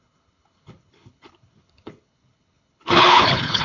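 A few faint plastic knocks as the blender jar is lidded and set on its base, then about three seconds in the countertop blender motor starts suddenly and runs, grinding soaked soybeans with water.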